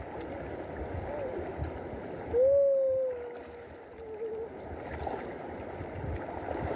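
River water running and splashing around people bathing in it. About two and a half seconds in, a voice holds one long note for about a second, the loudest sound, with a few brief voice sounds around it.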